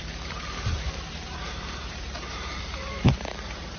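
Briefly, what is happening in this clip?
Steady hiss of rain and sleet falling on and around a tent.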